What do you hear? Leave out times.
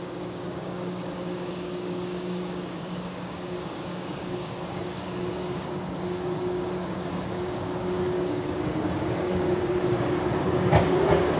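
Local electric multiple-unit train pulling out of a station.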